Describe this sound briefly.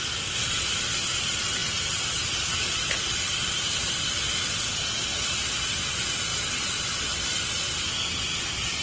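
Bathroom tap running steadily, the stream splashing onto a plastic waterproof phone pouch and into the sink basin.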